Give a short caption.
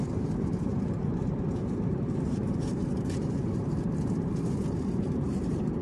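Steady low rumble of jet airliner cabin noise in flight, with a few faint clicks as plastic food tubs are moved about on the seat-back tray.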